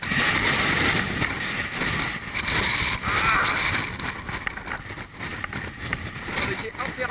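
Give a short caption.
Wind buffeting an action camera's microphone as a cyclist rides into a strong headwind, loud and rising and falling in gusts. The rider's voice breaks through briefly now and then.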